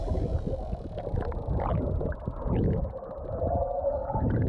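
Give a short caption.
Underwater sound from a submerged camera: a muffled churning of water and air bubbles stirred up by a swimmer's kicking legs, with scattered brief bubble pops.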